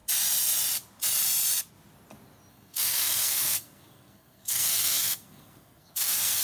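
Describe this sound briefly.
Compressed-air spray gun with a Raptor bedliner bottle, triggered again and again to spray textured bedliner onto a metal filing cabinet.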